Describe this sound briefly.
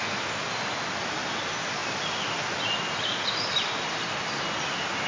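Steady hiss of outdoor background noise.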